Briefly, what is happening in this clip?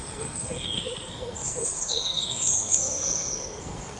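Small birds chirping and calling in the trees.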